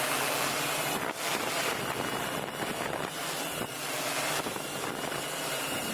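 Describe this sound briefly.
M690L drone's motors and propellers running steadily in flight, with a high whine and wind rushing over the microphone.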